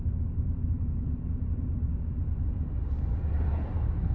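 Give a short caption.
Steady low rumble of a moving car's engine and tyres heard from inside the cabin.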